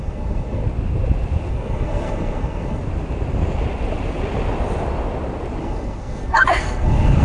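Airflow buffeting the camera microphone on a flying paraglider, a steady low rumble that swells near the end as the glider banks. About six and a half seconds in, a short high cry falls sharply in pitch.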